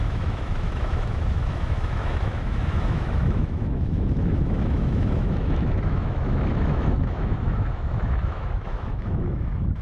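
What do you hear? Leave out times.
Wind rushing hard over the microphone.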